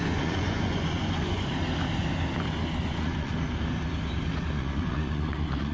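Large diesel engine idling steadily, a low even hum that neither rises nor falls.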